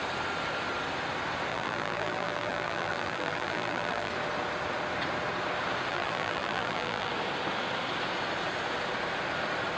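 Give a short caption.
Excavator diesel engine running steadily.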